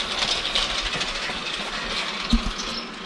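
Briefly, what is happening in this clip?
Battery-powered toy train running along plastic track, a steady clatter of small clicks from its motor and wheels.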